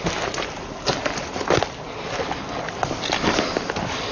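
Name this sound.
footsteps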